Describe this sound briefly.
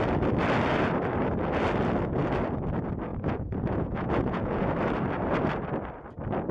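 Wind buffeting the built-in microphone of a Canon SX50 camera.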